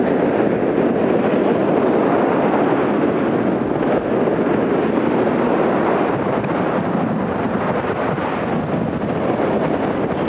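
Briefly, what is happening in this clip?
Sea surf breaking and washing up a sandy beach, mixed with wind buffeting the microphone: a steady rushing noise.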